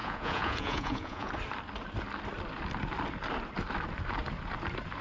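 Mountain bike riding over a rough gravel trail: a steady rush of tyre and wind noise with many small clicks and rattles.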